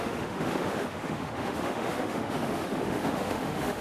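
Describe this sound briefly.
Wind rushing past an open window of a moving train, over the steady running noise of the train on the track.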